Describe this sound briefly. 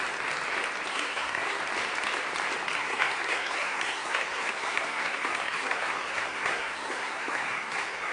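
Audience applauding: dense clapping that starts abruptly, holds steady.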